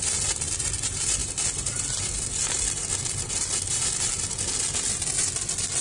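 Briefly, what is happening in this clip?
Coronation T20 pencil-torch firework burning in the hand: a steady hissing spray of sparks with fine crackling all through.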